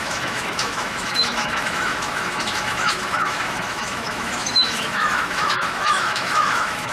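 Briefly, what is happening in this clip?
Crow cawing.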